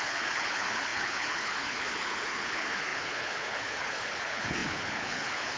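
Waterfall rushing, a steady loud roar of falling water, with one brief low thump about three-quarters of the way through.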